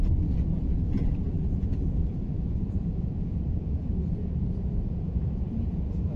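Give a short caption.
Cabin noise inside a moving KamAZ-6282 electric bus: a steady low rumble of tyres and road.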